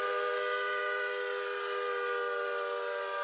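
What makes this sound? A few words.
steam whistle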